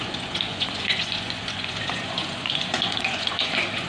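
Battered chicken pieces deep-frying in hot oil in a steel wok, a steady sizzle full of small crackling pops, while they are scooped out with a slotted metal spoon. A cluster of sharper pops and clicks comes about three seconds in.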